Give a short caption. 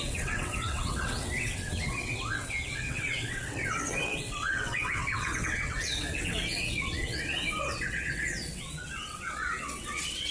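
Several white-rumped shamas singing over one another: a dense, unbroken mix of quick, varied whistles and chattering phrases.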